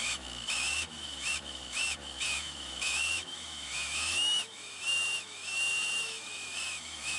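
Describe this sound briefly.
Aluminium turbo-sound whistle clipped into a truck's exhaust tailpipe, its tongue just re-adjusted, whistling as the engine is revved again and again. It gives a high whistle that rises and falls with each rev over the engine's low running.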